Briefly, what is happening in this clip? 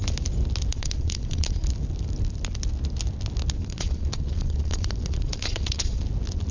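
Wood fire burning on a fireplace grate: split logs crackling and popping in quick, irregular snaps over a steady low rumble of flame.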